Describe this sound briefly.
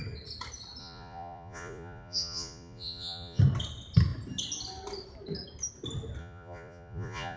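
Badminton rally: rackets striking the shuttlecock again and again, with sneakers squeaking and footsteps on the wooden court floor.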